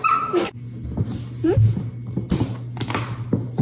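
Electric vacuum sealer's pump starting about a second in and running with a steady low hum, drawing the air out of a mason jar through a hose and jar-sealer attachment. A few sharp clicks and knocks sound over it as the jar and attachment are handled.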